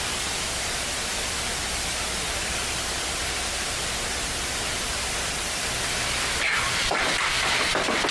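Steady background hiss with no other sound for most of the stretch, then a few sharp clicks and knocks near the end.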